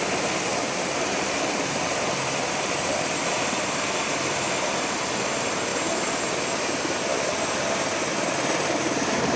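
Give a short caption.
Airbus AS350 Écureuil single-engine turbine helicopter running on the ground with its rotor turning: a steady turbine whine over the rotor's rushing chop.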